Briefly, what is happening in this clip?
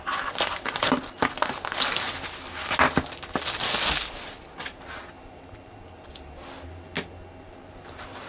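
Plastic shrink wrap on a cardboard kit box being slit with a hobby knife and torn off, crinkling and rustling, with scattered light clicks and taps.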